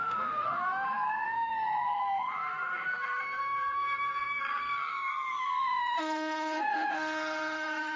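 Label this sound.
fire truck siren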